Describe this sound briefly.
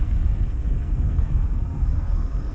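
Wind buffeting the microphone.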